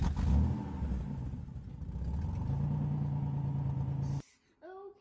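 A car engine starting up and running, cutting off abruptly about four seconds in. Near the end comes a short sound whose pitch slides downward.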